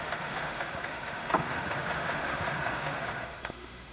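Electric sewing machine stitching a seam, its motor running steadily with a light regular ticking. There is a sharp click about one and a half seconds in, and the sound drops away near the end.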